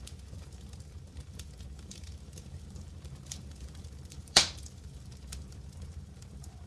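Wood fire crackling, with scattered small pops over a steady low rumble and one loud sharp snap about four and a half seconds in.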